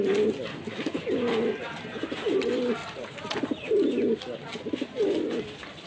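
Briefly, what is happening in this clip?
Fancy pigeons cooing over and over, several birds' low coos overlapping.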